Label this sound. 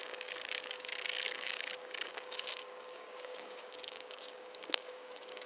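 plastic bag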